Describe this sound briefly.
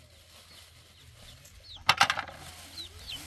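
Metal cooking pot clattering and clinking as it is handled with eggplants in it.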